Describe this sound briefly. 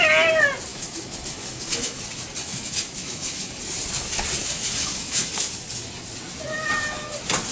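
An animal's short meow-like cries.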